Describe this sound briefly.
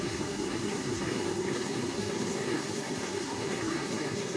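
Premier wet grinder running steadily while kneading dough. Its motor hums evenly as the stainless-steel drum turns the dough against the plastic kneading attachment.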